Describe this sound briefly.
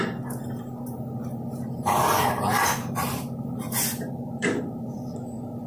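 A dog wriggling and rolling on a blanket-covered couch: several bursts of fabric rustling and cushion bumps.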